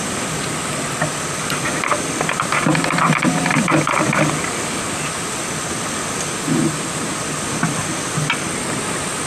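A steady high-pitched insect chorus in the background. About one and a half seconds in comes a cluster of sharp clicks and rustling close to the microphone, lasting about three seconds, with a single click near the end.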